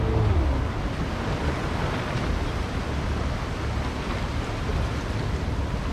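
A moving boat's engine hum drops and fades about half a second in as it eases off, leaving a steady rush of wind and water along the hull.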